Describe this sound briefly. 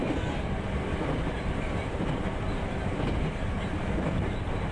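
Running sound of a JR 211 series 3000 subseries electric train, heard from inside the car: the hum of its MT61 externally ventilated traction motors (gear ratio 5.19) holds at an even pitch over the rumble and clatter of the wheels on the rails, the train at a steady speed.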